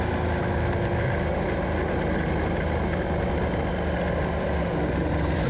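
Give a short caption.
BMW R1200GS motorcycle's flat-twin boxer engine running under way, with steady wind and road rush.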